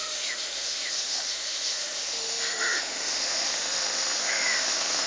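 A small motorcycle engine running as the bike rides closer, growing louder toward the end. Birds chirp briefly now and then over it.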